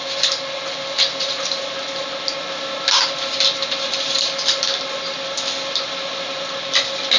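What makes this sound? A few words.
plastic packaging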